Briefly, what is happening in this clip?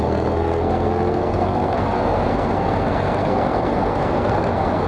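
KTM 950 SMR's V-twin engine running under way with heavy, constant wind rush on the microphone.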